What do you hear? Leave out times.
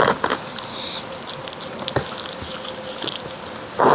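A small dog gnawing an elk antler, its teeth scraping and crunching on the antler in short bursts at irregular intervals.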